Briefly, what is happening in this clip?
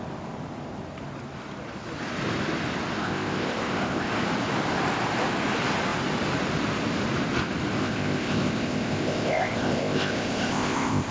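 Ocean surf breaking on a sandy beach.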